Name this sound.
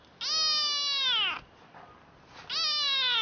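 cat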